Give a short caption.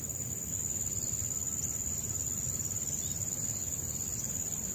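Steady high-pitched trill of crickets, unbroken and even, over a low steady rumble.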